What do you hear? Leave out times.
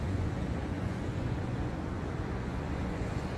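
Steady road traffic noise from cars running along a busy multi-lane city street, a dense low rumble with no distinct events.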